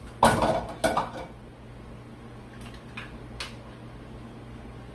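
Kitchen containers and utensils being handled on a counter: a sharp knock, then about a second of clattering, and a few light ticks a couple of seconds later.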